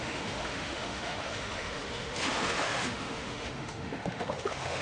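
Water running and splashing, with a louder gush about two and a half seconds in that lasts under a second.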